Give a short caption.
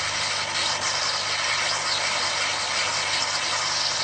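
Small Unimat lathe running with a steady motor hum while a model-engine cylinder liner is held on a spinning grinding arbor, giving a continuous high grinding hiss as the bore is ground out to a slight taper.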